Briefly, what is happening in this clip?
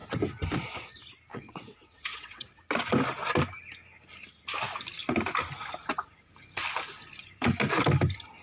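Water being bailed out of a small boat with a plastic scoop.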